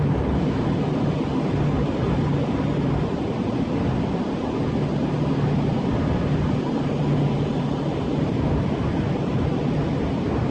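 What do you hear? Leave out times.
An ED250 Pendolino electric trainset rolls slowly along the platform with a steady rumble of wheels and running gear.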